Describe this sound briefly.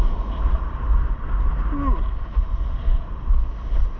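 Wind buffeting the microphone with a steady low rumble, over the wash of ocean surf breaking on the beach.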